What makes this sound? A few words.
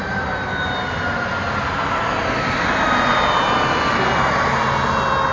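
siren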